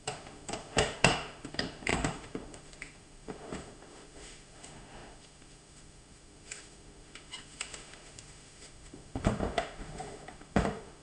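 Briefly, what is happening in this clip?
Scattered small clicks, taps and rustles of a Zippo lighter and its plastic box being handled as the lighter is put back in the box. The clicks come in clusters.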